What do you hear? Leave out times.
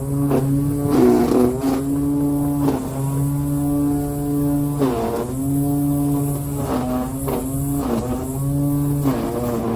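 Motor of a garden power tool running steadily.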